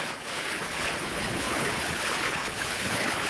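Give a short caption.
Sailboat's bow wave and water rushing along the hull as it sails at speed, with wind buffeting the microphone.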